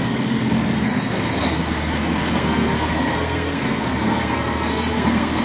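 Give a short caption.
Cummins ISC inline-six diesel engine of a 1999 NovaBus RTS transit bus, heard on board while the bus is moving.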